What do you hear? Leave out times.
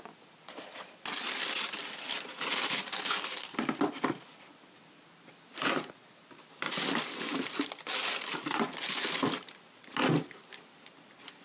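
Tissue paper in a shoebox crinkling and rustling in irregular bursts as a pair of canvas sneakers is handled.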